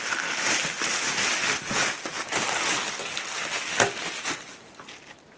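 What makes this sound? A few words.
bubble wrap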